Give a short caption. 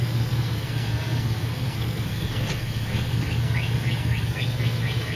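SUV engine idling steadily, heard from behind at the exhaust.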